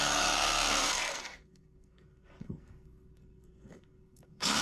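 Battery-powered KastKing Speed Demon electric fillet knife, its motor driving the reciprocating blades through a catfish. About a second in the trigger is let go and the motor winds down with a falling pitch, a few faint clicks follow in the lull, and near the end the motor starts again abruptly at full speed.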